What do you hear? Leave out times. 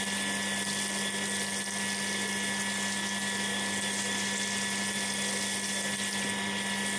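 Water from a garden hose spraying and splashing onto a soaked rug, over a steady high-pitched machine whine that holds several fixed tones.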